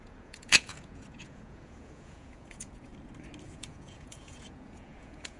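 Hand pruning shears snapping shut through a woody, leafless grape cane: one sharp, loud snip about half a second in. A few faint clicks follow.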